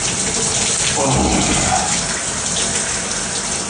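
Overhead rain shower head spraying a steady stream of water onto a person's back and head. About a second in, a brief low vocal sound rises over the spray.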